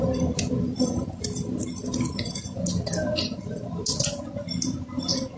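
Chopped green chillies being sprinkled over raw chicken pieces in a steel bowl: scattered light clicks and ticks, with one sharper click about three and a half seconds in.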